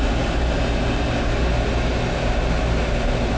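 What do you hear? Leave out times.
Steady low mechanical hum with a faint hiss, unchanging throughout.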